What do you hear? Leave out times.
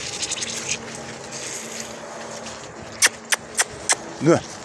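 Horses walking about on soft, muddy ground, with scattered soft low hoof thuds.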